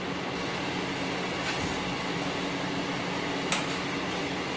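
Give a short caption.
KiHa 54 diesel railcar's engine idling with a steady low hum, heard from inside the car.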